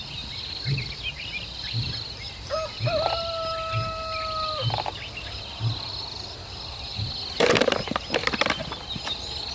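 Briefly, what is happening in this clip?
A lion roaring: two long moans that rise and fall.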